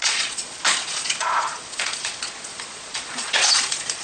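Hands handling wax paper on a flat iron: scattered light rustles and small clicks, with metal bangles and rings clinking now and then.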